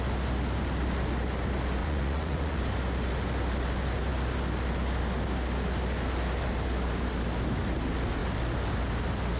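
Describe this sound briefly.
Cessna 172 in cruise flight: the steady drone of its piston engine and propeller under a constant rushing hiss of air.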